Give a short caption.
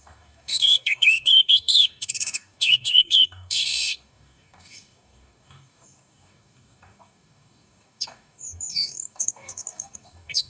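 Orange-headed thrush singing.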